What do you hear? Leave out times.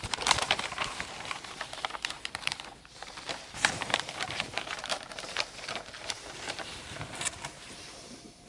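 Irregular light clicks, taps and rustling as hands work at the front of a printer and move a sheet of paper.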